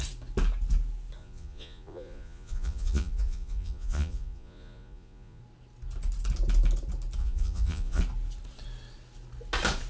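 Typing on a computer keyboard: irregular runs of keystrokes, with a pause about halfway through.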